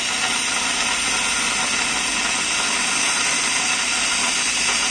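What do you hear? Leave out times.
20 kW fiber laser cutting machine cutting 50 mm mild steel with oxygen assist gas: a loud, steady hiss of the gas jet and burning steel at the cut.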